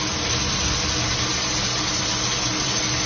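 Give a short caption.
Kitchen tap running steadily into a stainless steel sink and over seitan dough being rinsed and squeezed by hand in a plastic colander, washing the starch out of the wheat dough.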